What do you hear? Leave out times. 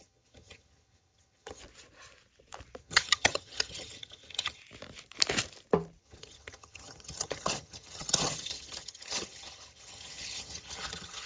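Plastic packaging crinkling and tearing as it is handled.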